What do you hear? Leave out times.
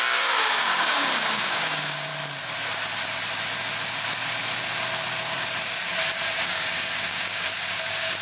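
598-cubic-inch big-block V8 racing engine running on an engine dynamometer. It is held at high revs, climbs further.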